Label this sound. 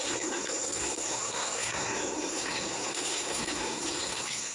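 animal chorus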